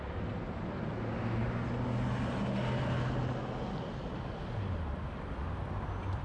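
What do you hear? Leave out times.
Road traffic passing on a wide city avenue.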